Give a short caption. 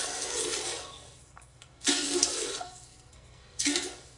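Toilet flushing.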